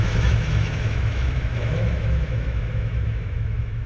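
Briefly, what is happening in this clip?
Turbocharged 1JZ-GTE VVT-i straight-six of a mk3 Toyota Supra accelerating in a concrete tunnel, its sound echoing off the walls.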